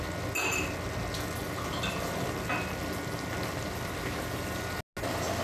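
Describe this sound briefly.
Beef and fried potato cubes sizzling gently in a stainless steel pot, with a few clinks of a utensil against the pot.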